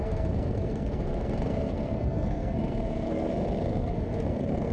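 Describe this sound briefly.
Dirt bike engine running steadily at road speed, heard from the bike as it is ridden, its pitch rising and falling slightly with the throttle.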